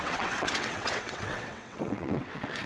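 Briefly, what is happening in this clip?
Polygon Siskiu N9 mountain bike descending a dirt flow trail: tyre noise on dirt and the bike rattling over bumps, coming in loud rushing surges with many sharp clicks and knocks.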